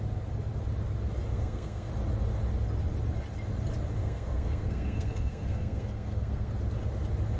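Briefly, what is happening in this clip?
International semi-truck's MaxxForce diesel engine running steadily as the truck drives, a low drone heard from inside the cab along with road noise.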